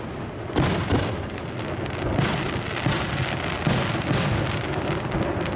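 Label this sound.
fireworks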